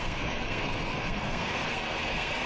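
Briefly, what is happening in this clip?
Jet engines of a Boeing 757 running with a steady rushing whine as the aircraft taxis.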